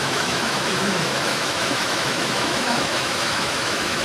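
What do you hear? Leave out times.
Steady rushing background noise, with faint murmured voices here and there.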